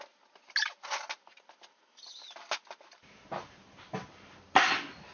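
Scattered clicks, knocks and rustles of tools and gear being handled and moved about on a stainless-steel worktable, with one sharp knock about four and a half seconds in.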